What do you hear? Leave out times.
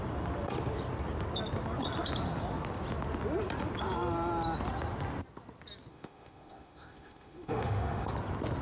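Tennis balls struck by rackets and bouncing on a hard court during a doubles rally: scattered sharp pops.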